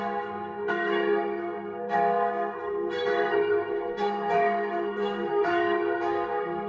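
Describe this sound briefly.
Petit & Fritsen bronze church bells from 1948 (F, A-flat and B-flat), swinging on straight axles and ringing together in a full peal.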